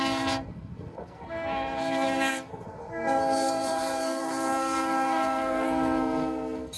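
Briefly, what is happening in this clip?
Diesel locomotive's multi-tone air horn sounding the grade-crossing signal: two long blasts, a short one and a final long one. After the horn stops, the locomotive and tank cars roll over the crossing, fading.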